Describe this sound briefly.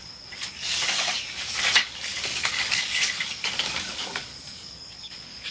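Dry bamboo poles and branches clattering and cracking as they are pulled from a stacked pile.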